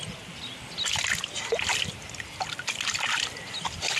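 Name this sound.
water sloshing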